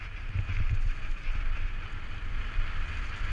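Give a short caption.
Propain Tyee enduro mountain bike ridden fast downhill over a leaf-strewn dirt trail: tyres rolling over leaves and dirt, with the bike rattling and wind buffeting the helmet-mounted microphone.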